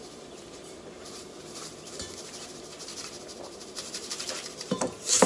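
Granulated sugar being poured into a tumbler: a faint, soft hiss, then a couple of light knocks near the end.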